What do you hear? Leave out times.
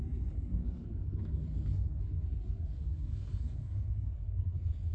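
Low, steady rumble of a car's engine and tyres on the road, heard from inside the moving car's cabin.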